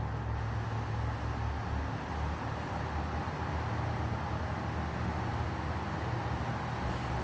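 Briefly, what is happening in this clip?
Diesel express train running into the platform and past close by.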